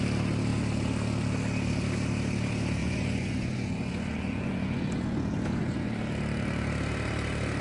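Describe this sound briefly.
Small four-stroke gasoline engine of a motorized kayak running steadily under way, pushing the kayak along at speed, with a steady hiss over it.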